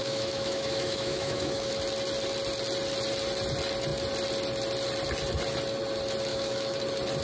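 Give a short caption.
Vacmaster vacuum running steadily with a constant whine. Its wand is sucking up beads, sequins and buttons, which crunch and rattle as they go up the tube.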